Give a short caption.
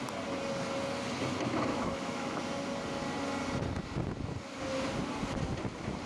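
Tracked diesel excavators working: a steady engine drone with short high squeals and scattered knocks as the machines move and swing their buckets.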